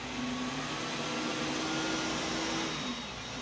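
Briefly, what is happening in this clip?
Liugong 856H wheel loader's diesel engine running and revving as it works.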